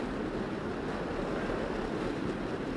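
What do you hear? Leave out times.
Wind buffeting the microphone of a camera on a fast-moving bicycle: a steady, loud rushing rumble.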